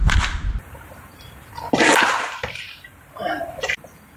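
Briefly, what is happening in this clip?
Baseball bat striking pitched balls.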